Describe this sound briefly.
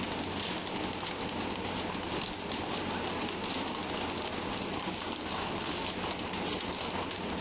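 Steady rain-like hiss of water spray and sea along the boat's side, over a steady low engine hum, with frequent irregular knocks and slaps of fish swung aboard landing and flapping on the deck.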